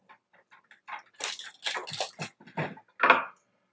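Small irregular clicks and crackles of Nerds candy being handled and pressed onto an iced gingerbread cookie, with a louder crackle near the end.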